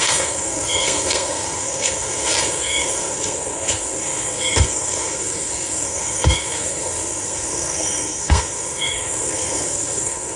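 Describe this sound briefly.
A blade chopping at a wooden pole.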